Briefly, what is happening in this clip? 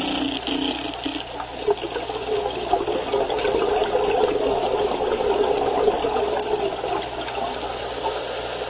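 Scuba diver's exhaled air bubbling out of the regulator, heard underwater. It comes in two long stretches of bubbling.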